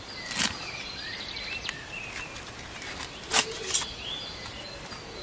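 A few sharp clicks and rustles of hands handling a small flat case or book, over faint forest background with short, high bird chirps several times.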